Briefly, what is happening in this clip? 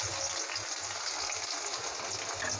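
Sliced onions sizzling in hot oil in a metal karahi, with many small pops, as a spatula stirs and scrapes them.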